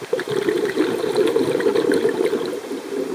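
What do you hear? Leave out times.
A scuba diver breathing through a regulator, heard underwater.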